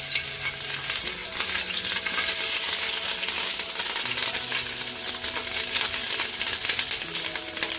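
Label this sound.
frying food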